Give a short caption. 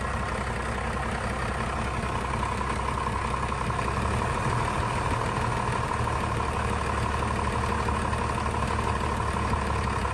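1989 Dodge Ram's 12-valve Cummins 5.9-litre inline-six turbo diesel idling steadily with the hood open, heard up close over the engine bay.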